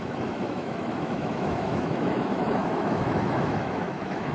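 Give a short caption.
Sea surf breaking and washing up a sandy beach in a steady roar, with wind buffeting the microphone.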